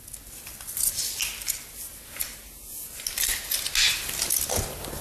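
Scissors cutting kinesiology tape: a series of faint, short, sharp snips, the loudest about four seconds in.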